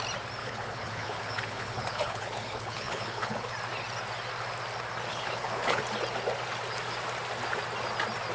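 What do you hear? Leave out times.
Bay water lapping and trickling around pier pilings, with small irregular splashes and a few faint bird calls over a steady low hum.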